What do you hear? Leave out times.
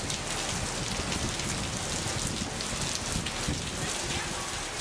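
Heavy rain pouring down onto wet pavement, a steady loud hiss of the downpour.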